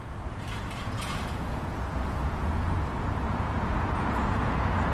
Bells signaling 6 o'clock as well as local traffic. Recorded using the onboard Zoom H4n microphones.
Baltimore, MD, USA